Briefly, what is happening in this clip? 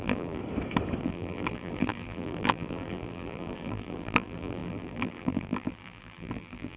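Mountain bike rolling over a rough dirt trail: a continuous rumble of tyres on dirt, broken by frequent sharp rattles and knocks as the bike jolts over bumps.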